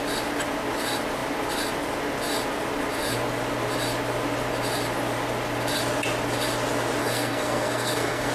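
Hand tap turned by a T-handle tap wrench, cutting a 1/4-inch NPT thread into thin plastic: a steady rasping scrape that repeats about twice a second, with one sharp click about six seconds in.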